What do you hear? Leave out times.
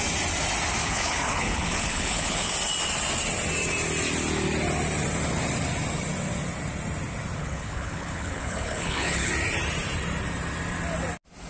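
Jet aircraft on landing approach, blended with cars and motorbikes passing along the road.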